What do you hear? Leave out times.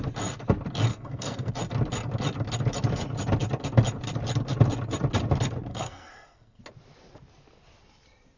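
Socket ratchet on a long extension clicking in quick back-and-forth strokes as it backs out a seat belt anchor bolt.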